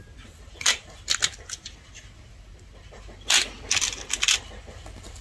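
Small gold metal nail charms and their clear plastic compartment box being handled: sharp clicks and rattles, one about half a second in and a louder cluster near three and a half seconds in as fingers pick through the charms.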